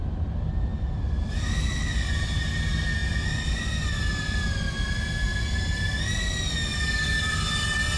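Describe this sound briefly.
Small 2-inch FPV quadcopter's brushless motors and propellers whining, the pitch rising and falling continuously with the throttle.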